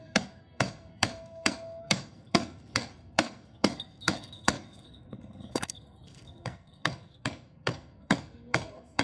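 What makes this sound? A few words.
hammer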